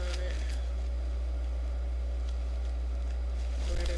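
A loud, steady low hum runs under a faint hiss, with a few faint clicks of hands handling something close to the microphone.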